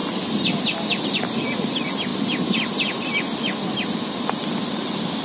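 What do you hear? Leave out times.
Pop-up lawn sprinklers hissing steadily as they spray water over grass, over a low rumble of city traffic.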